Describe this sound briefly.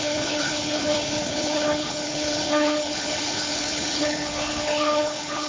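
CNC router spindle running at a steady high whine while the bit carves wood, with a hiss of cutting underneath.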